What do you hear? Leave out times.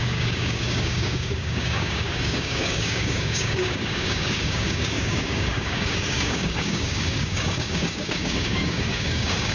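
BNSF oil train led by SD70MAC diesel locomotives.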